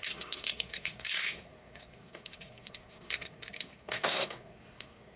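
Insulation tape being pulled off its roll and wrapped round the end of a heavy battery cable. There are small clicks of handling and a few short noisy pulls of tape, the loudest about one and a half seconds in and again just past four seconds.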